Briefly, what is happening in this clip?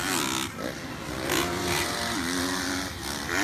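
Several motocross bike engines racing on a dirt track, revving hard and dropping back as the riders work the throttle and shift, so the pitch keeps rising and falling with more than one engine heard at once.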